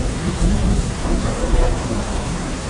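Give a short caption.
Steady rain with low rolling thunder.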